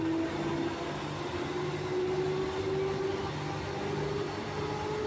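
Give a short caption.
Transperth A-series electric train pulling away, heard from inside the carriage: a whine rising slowly in pitch as the train gathers speed, over a steady low hum.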